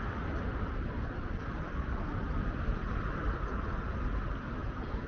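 Steady road traffic noise with a strong low rumble and no distinct single events.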